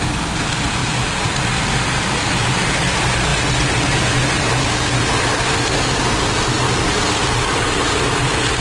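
HO-scale model train rolling past: locomotive motors hum and the wheels of the double-stack container cars run along the track in a steady rolling noise, with a few clicks near the end.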